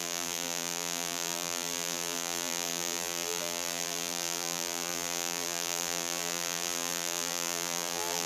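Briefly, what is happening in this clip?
Steady rushing of a stream's water cascading over rocks.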